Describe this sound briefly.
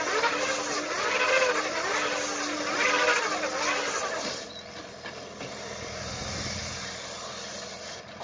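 KUHN SW 4014 AutoLoad bale wrapper wrapping a square bale in stretch film.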